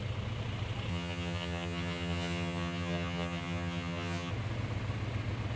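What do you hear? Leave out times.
Steady low mechanical drone of machinery running at a constant speed.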